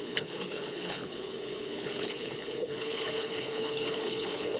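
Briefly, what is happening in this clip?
Bobcat mini excavator's diesel engine and hydraulics running under load, a steady drone that shifts a little in pitch as the bucket digs.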